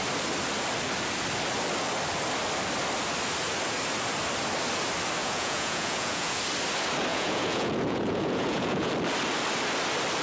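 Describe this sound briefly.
Freefall wind blasting over the camera microphone during a tandem skydive: a loud, steady rush of noise.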